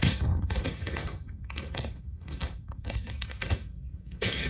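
Paper or wrapping crinkling and rustling in a monkey's hands, in irregular short bursts, with a sharp snap just after the start and a louder, longer rustle near the end. No harmonica is heard.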